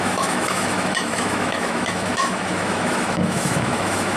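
A metal spoon clinking and scraping against a glass mixing bowl as it works flour into a kebab mince mixture, in a series of light clicks about every half second. Under it runs a steady background hum.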